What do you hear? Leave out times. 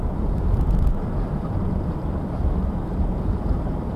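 Steady in-cabin road noise of a car driving at highway speed: a low rumble of tyres and engine picked up by a windshield dash camera.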